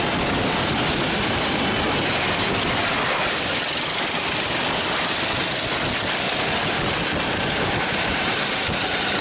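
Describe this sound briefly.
Sodi rental kart engines running flat out on track, the revs rising and falling through the corners.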